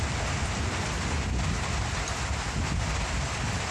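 Thunderstorm outdoors: wind buffeting the microphone over a steady hiss of rain, with low rumbling gusts that swell twice.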